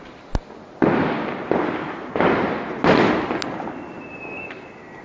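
Fireworks going off: a sharp bang, then four hissing bursts that each fade over about half a second, and another sharp crack. A faint whistle falls slightly in pitch near the end.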